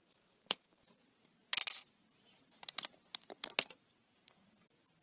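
LEGO minifigure parts handled: small plastic clicks and a short rustle of the cloth cape as it is fitted onto the torso. The rustle, a little over one and a half seconds in, is the loudest sound, followed by a quick run of clicks.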